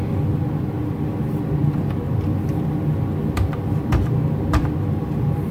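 Steady low machine hum from a running desktop computer as it boots, with a few faint clicks a little past halfway.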